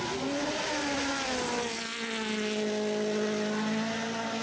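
Rally car engine revving hard on a gravel stage, climbing in pitch for about two seconds and then holding a steady high note, over a constant rushing hiss of tyres and gravel.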